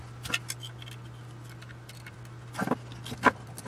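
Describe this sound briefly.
Hands handling small metal parts and tools: irregular clicks, clinks and light scrapes of metal switch assemblies, a screwdriver and a metal chassis.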